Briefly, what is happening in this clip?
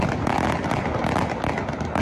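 Fireworks display.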